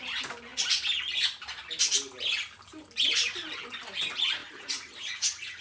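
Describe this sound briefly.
A flock of budgerigars chattering: a continuous run of sharp chirps and squawks over softer warbling.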